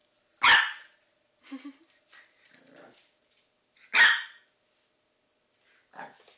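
French Bulldog puppy barking at a brush it is afraid of: two sharp, loud barks about half a second in and about four seconds in, a few quieter barks between, and a low growl near the end.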